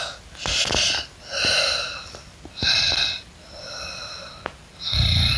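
A person breathing softly close to the microphone: about five short, faint breathy puffs, with a few light clicks between them.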